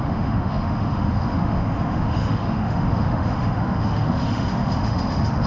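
Steady low outdoor rumble with small birds chirping now and then, including a quick run of about six short chirps near the end.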